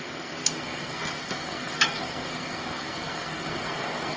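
Steady low hum of workshop background noise, with two light sharp clicks about a second apart as a marker and small tools are handled against the steel tubing.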